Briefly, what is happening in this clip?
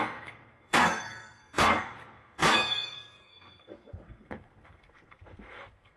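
Revolver shots at steel plate targets.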